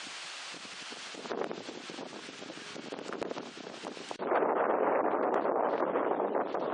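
Outdoor ambience with wind noise on the microphone: a soft, even hiss for about five seconds, then suddenly louder and denser.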